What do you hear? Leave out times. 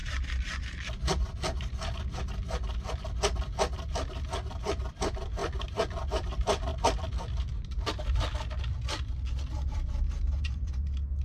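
Hand saw cutting through a wooden pole.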